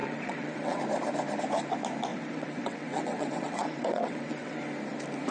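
A small hand file rasping on a key blank in uneven repeated strokes, cutting a new car key by hand.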